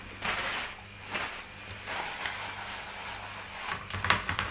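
Cooking oil heating in a frying pan over a gas flame: a faint, uneven hiss that swells now and then, with a quick run of small crackles or clicks a little after four seconds.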